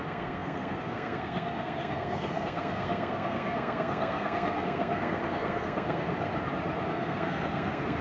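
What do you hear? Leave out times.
A WDG 3A ALCo diesel locomotive.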